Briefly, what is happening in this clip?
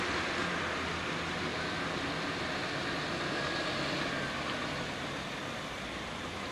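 A Scania fire truck's diesel engine running as it pulls out and draws closer.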